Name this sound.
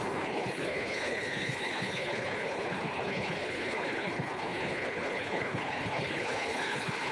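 passenger train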